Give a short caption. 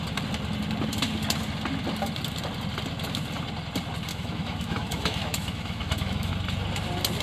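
A truck's engine running steadily at idle.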